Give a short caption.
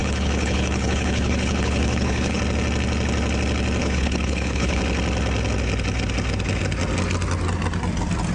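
Big-block V8 of a rollback tow truck running at low speed, heard from inside the cab: a steady low engine note that shifts slightly a couple of times.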